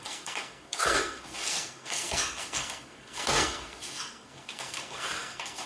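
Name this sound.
martial arts moves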